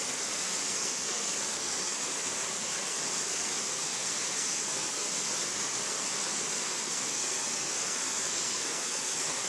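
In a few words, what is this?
stream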